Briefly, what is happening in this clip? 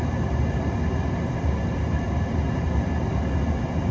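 Steady cabin noise inside an Embraer ERJ-145XR regional jet: a constant rumble and rush of jet engines and airflow, with several steady high whining tones over it from its tail-mounted Rolls-Royce AE 3007 turbofans.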